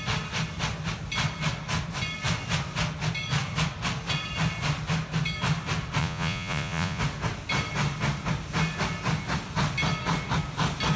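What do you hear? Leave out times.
Narrow-gauge steam locomotive passing.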